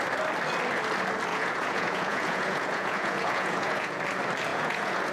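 A roomful of dinner guests applauding steadily, a welcome for a newly introduced guest.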